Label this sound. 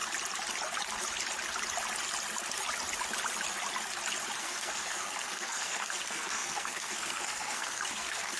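sluice box water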